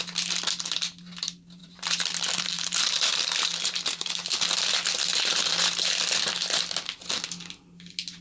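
Crinkly packaging being handled and rustled as a makeup brush is unwrapped. There is a short burst at first, then a longer stretch of crinkling from about one and a half seconds in that fades out about six and a half seconds in.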